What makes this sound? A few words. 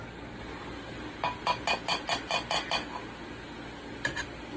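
spoon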